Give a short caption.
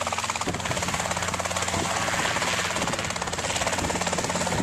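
Robinson R22 light helicopter running close by as it manoeuvres at low level, its four-cylinder Lycoming piston engine and two-blade rotor making a loud, steady drone.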